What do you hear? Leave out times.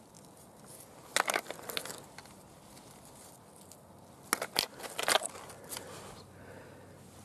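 A hand rummaging through a pile of loose rocks and dry leaves: scattered sharp clicks and crunches of stones knocking together and leaves crackling, with quiet gaps between them.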